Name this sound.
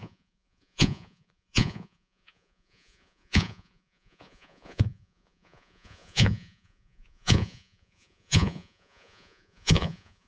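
sledgehammer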